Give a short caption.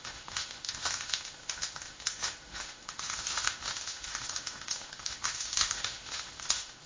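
Small clear plastic bag crinkling and rustling as a packet of string is handled and opened.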